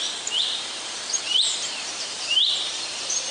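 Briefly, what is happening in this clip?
Birds chirping.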